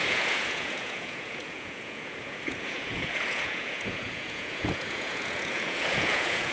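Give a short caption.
Shallow surf washing and foaming.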